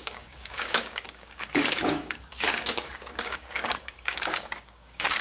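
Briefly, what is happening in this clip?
Kitchen clatter: cookware and utensils knocking and scraping in quick, irregular bursts, with some rustling.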